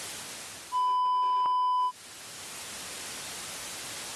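Television static hiss, with a steady test-tone beep lasting about a second from about a second in.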